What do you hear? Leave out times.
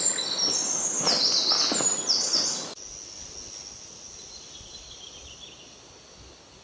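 Footsteps on a dirt forest trail with a run of high, quick notes ringing above them.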